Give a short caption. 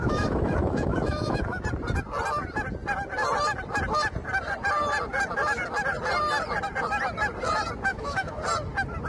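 A flock of Canada geese honking and clucking, with many short calls overlapping in a continuous chatter.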